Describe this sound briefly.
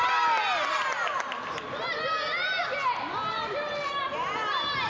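Many high young voices cheering and shouting over one another.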